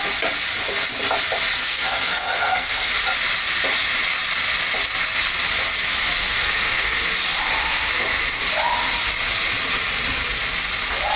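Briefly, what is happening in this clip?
Masala paste sizzling in oil in a nonstick kadai while a wooden spatula stirs and scrapes it around the pan, the scrapes coming in short irregular strokes over a steady sizzle.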